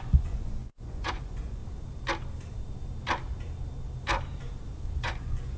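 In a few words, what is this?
clock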